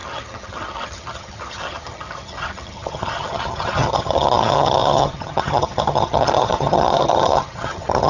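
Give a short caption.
Breville ESP4 espresso machine.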